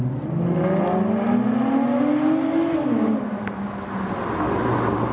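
2010 Acura TL's V6 with a straight-piped exhaust under hard acceleration, its note climbing steadily for about three seconds, then dropping sharply as the throttle is let off, and running on at a lower, steady pitch.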